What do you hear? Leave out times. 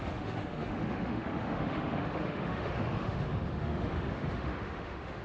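Wooden roller coaster train running along its wooden track, a loud, continuous rumble and clatter.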